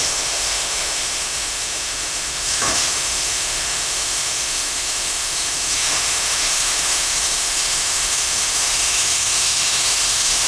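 Seasoned chicken breasts sizzling in hot olive oil in a skillet as they are laid in with tongs. The sizzle starts as the first piece goes in, flares briefly about two and a half seconds in as another piece is added, and grows a little louder as more pieces go in.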